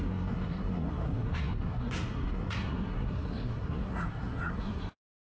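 A crow cawing, three harsh calls in quick succession and a few fainter calls after, over a steady low outdoor rumble. Everything cuts off abruptly near the end.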